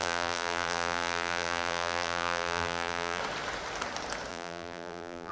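Audience applauding, the clapping dying away over the last couple of seconds.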